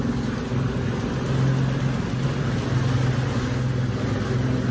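Boat motor running steadily under way, a low engine hum over a rushing noise of wind and water.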